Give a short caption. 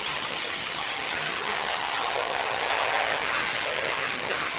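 River current running steadily over rippled shallows.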